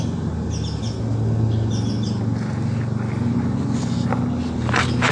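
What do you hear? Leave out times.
A steady low machine hum.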